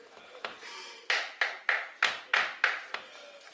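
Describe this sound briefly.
A wooden spatula stirring thick melted chocolate and egg yolk batter in an enamel saucepan, scraping against the pan.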